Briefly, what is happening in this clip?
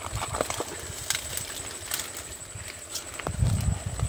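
Short-handled hoe chopping into the wet earth of a water channel's bank: irregular dull thuds and knocks of the blade in mud, a few strokes at a time with pauses between.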